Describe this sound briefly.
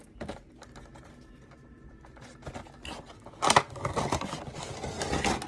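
Cardboard Funko Pop box being handled and opened, with scattered taps and scrapes of the flaps.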